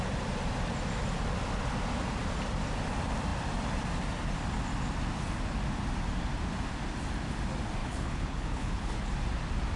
Eisackufer, Trienter Straße nach, Ponte Loreto, Bolzano BZ - 25.10.19 - Giardino delle religioni
Voci nel giardino delle Religioni, vicino al fiume Isarco
Registrato da Kosara Keskinova